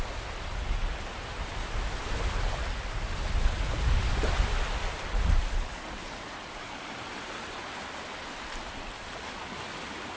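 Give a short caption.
Small sea waves washing onto the shore in a steady wash, with a series of small splashes.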